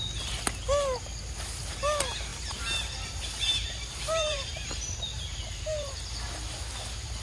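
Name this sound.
monkey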